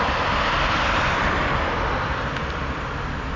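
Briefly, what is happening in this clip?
Road traffic passing.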